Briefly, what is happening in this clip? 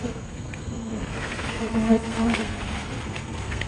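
Insects buzzing in the undergrowth.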